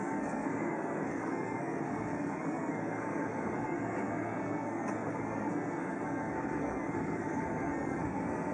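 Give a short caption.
Cabin noise inside a Boeing 777-300ER taxiing: a steady, even rumble and hiss from its engines and air conditioning, with a constant high tone just under it.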